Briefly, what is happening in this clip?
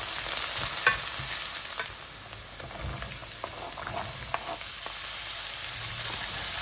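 Vegetables frying in oil in a stainless steel pot, stirred with a wooden spoon: a steady sizzle with a few sharp clicks.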